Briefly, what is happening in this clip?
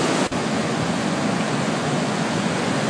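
Flooded Boulder Creek rushing in a steady roar of fast, turbulent water.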